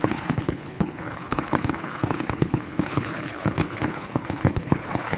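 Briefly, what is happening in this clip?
Fireworks display going off in a rapid, continuous barrage of bangs and crackling from aerial shells and ground-level fountains.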